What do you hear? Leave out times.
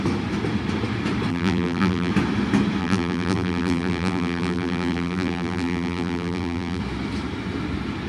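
A train passing on the line.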